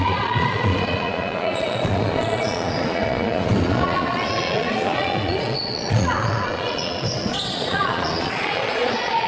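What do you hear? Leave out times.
A basketball bouncing on a hardwood court during live play in an echoing gym, with scattered short knocks and voices in the hall.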